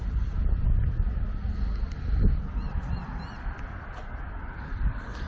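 Outdoor background noise: a steady low rumble of wind and handling on the microphone as the camera is carried, with a single soft knock about two seconds in and a few faint high chirps.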